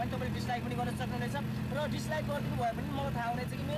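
A vehicle's engine running steadily, heard from inside the cabin, under a man talking in a language the recogniser did not catch.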